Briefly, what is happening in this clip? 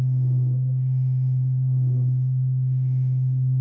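A loud, steady low-pitched hum runs throughout.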